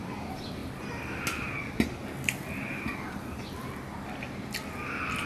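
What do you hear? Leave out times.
A hand mixes rice and curried water-lily stems on a steel plate, giving a few sharp clicks against the metal. In the background an animal calls several times, each call a drawn-out falling cry.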